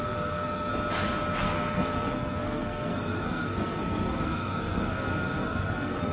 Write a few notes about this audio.
train, station, message pass sanitaire info covid 19 sncf, passenger, captation Zoom H4n